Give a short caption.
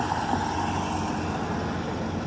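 A diesel freight locomotive's engine drone, steady and slowly fading as the locomotive moves away down the track.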